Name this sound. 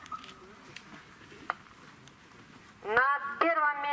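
announcer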